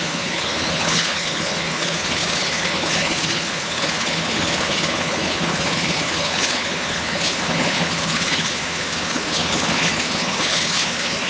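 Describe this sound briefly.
Super Puma-family military helicopter running on the ground, its turbines and main and tail rotors turning steadily. It makes a constant high whine and hiss over a steady low hum, with no change in pitch or level.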